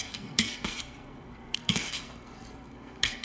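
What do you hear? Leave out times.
Chopsticks and forks clinking and scraping against ceramic plates as food is picked at and stirred.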